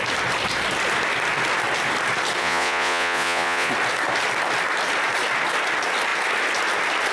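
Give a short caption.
Steady, sustained applause from many senators clapping.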